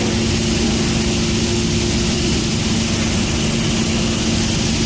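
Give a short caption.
Recycling-plant processing machinery running steadily, a loud even mechanical drone with a steady hum, as a separation line sorts shredded Ethernet jacks and discharges their gold-plated pins.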